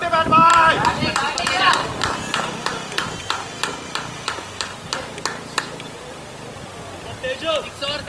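One person clapping hands in a steady run of about three claps a second, slowing and fading out over about five seconds. Voices call out at the start and again near the end.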